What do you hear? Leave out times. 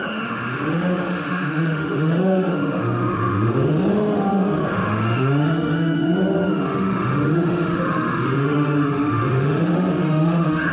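Audi R8 V10 Plus's V10 engine held at high revs while the car spins donuts, with tyres squealing and scrubbing on concrete.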